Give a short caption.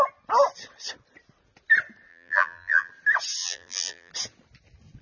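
Hunting dogs yelping and barking in chase after a fox.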